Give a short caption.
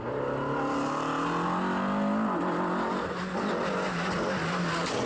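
Renault Clio RS Cup race car engine revving hard and dropping back over and over, as the car accelerates, shifts and lifts off through the slalom.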